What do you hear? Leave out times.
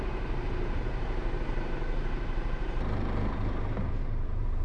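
Scania truck's diesel engine running, a steady low drone.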